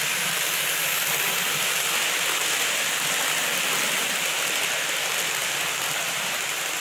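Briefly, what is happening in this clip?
N-gauge model train running on the layout's track: a steady hiss of wheels on rail.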